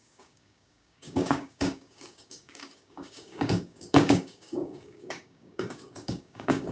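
Irregular taps, scuffs and rustles from a Ragdoll cat's paws grabbing at a pencil drawn along a fabric office-chair back, starting about half a second in, with a few sharper clicks.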